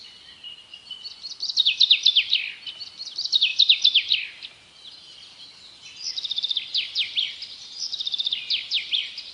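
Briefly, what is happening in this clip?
A small bird singing.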